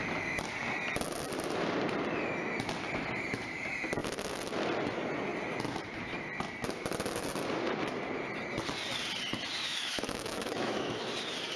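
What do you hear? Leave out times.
Mascletà barrage of firecrackers: a dense, unbroken rattle of loud bangs.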